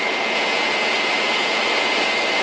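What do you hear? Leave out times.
Light single-engine propeller aircraft's engine and propeller droning steadily, heard from inside the cabin in cruising flight, with a thin high steady whine alongside.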